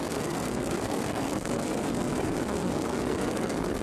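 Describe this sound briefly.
Bobby-Car's wheels rolling fast down an asphalt road, a loud, steady rumbling noise mixed with wind on the microphone.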